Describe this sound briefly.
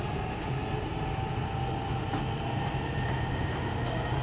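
Dubai Metro Red Line train running between stations, heard from inside the carriage: a steady rumbling hum with a faint, even whine above it.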